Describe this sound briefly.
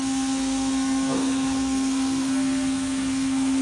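Spindle of a PADE six-axis CNC router running at speed as its cutter carves a solid-wood chair back: a steady tone over a hiss of cutting.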